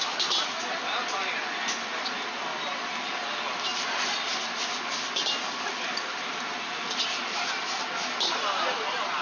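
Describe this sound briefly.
Stir-frying rice noodles in a wok over a gas burner: a steady hiss from the burner and sizzle, with clusters of quick metal clinks as the ladle and spatula strike the wok and the seasoning pots.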